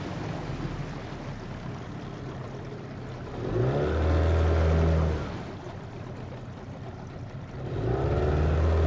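Tohatsu 18 two-stroke outboard motor driving a small boat, with water rushing along the hull. Twice it rises in pitch to a louder run for about two seconds, then drops back to a lower, quieter speed.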